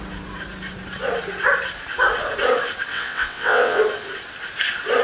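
Shelter dogs barking in a run of short barks, about one every half second to second, starting about a second in.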